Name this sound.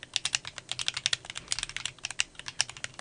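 mechanical keyboard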